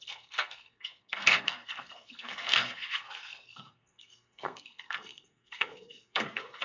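Handling noise from lifting the white plastic reflector sheet off an LED TV's backlight panel: rustling and crinkling of the sheet with irregular knocks and scrapes against the metal backplate. The loudest rustles come about one and a half and two and a half seconds in.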